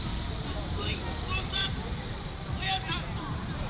Zhenbei St., Qingshui Dist. - vendors selling sound
Market vendors selling sound
Taichung City, Taiwan